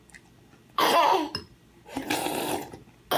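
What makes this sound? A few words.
toddler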